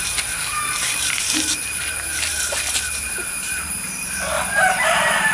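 A rooster crows once, starting about four seconds in and lasting about a second and a half, over a faint steady high whine.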